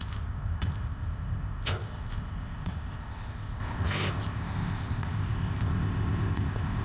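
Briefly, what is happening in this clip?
Molten BG3800 basketball bouncing on an outdoor hard court.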